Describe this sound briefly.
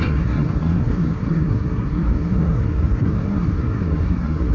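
Electric locomotive-hauled passenger train running past along a station platform.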